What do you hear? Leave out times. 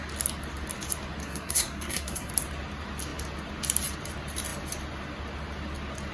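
Foil wrapper of a Hershey's Kiss crinkling as it is peeled off by hand.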